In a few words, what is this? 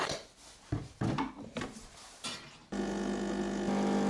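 espresso machine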